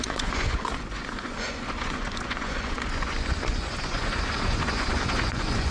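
Yeti SB150 mountain bike riding along a dirt singletrack, heard through the bike-mounted camera's microphone: a steady rumble of wind on the microphone and tyre noise, with a few short clicks and rattles from the bike, growing a little louder near the end.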